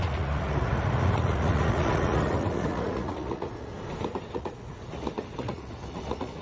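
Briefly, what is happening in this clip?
JR Freight DF200 diesel-electric locomotive passing at speed.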